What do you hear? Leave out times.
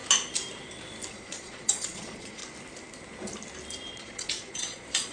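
Forks and spoons clinking and scraping against ceramic plates as people eat noodles, in irregular sharp clicks, with a few louder strikes.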